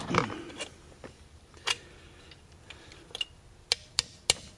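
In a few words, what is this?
hand tools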